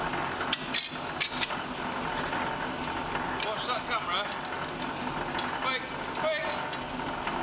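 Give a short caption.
Sheet-metal bending rolls running steadily with a machine hum as a half of aluminium scaffold tube about 2 mm thick is flattened between the rollers, with several sharp metallic knocks along the way.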